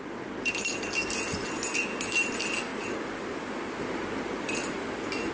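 A baby's wooden rattle toy jingling with a bright, bell-like tinkle as it is shaken, in one longer burst of about two seconds and a brief second shake near the end.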